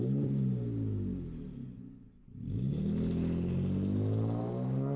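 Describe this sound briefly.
Toyota Tacoma V6 exhaust through an aftermarket cat-back dual exhaust system, revved repeatedly: each rev climbs and falls back, and the engine settles to a steady idle between runs.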